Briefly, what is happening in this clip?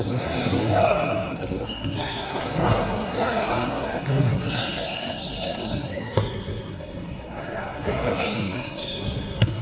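Indistinct voices of players and onlookers calling out in a large, echoing gym, with a basketball bouncing on the hardwood court now and then.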